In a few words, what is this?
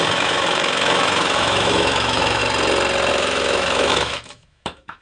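power sander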